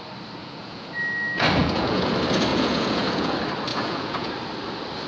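A short high beep, then a sudden loud rushing noise about one and a half seconds in that slowly fades: a metro train running in an underground station.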